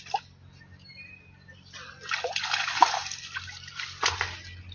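Water splashing and dripping as a bamboo-framed lift net is hauled up out of a pond, heaviest from about two seconds in until just past four.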